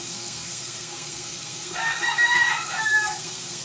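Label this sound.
tap water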